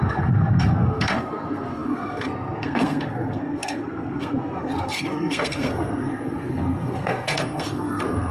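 Scattered clicks and knocks of a Sony VPL-VW590ES projector's plastic cover panel and metal chassis being handled and worked loose, several sharp ones spread through it.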